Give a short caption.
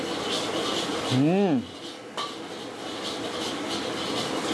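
A metal spoon and fork clinking and scraping on a ceramic plate of fried rice while a man eats.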